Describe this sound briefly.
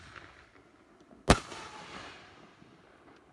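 BoomWow 'Cowboy Fight' 9-shot consumer firework cake firing shell after shell.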